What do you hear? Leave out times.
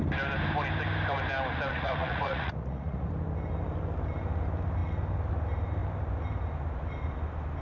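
Air horn of an approaching GE C44-9W diesel freight locomotive sounding four blasts.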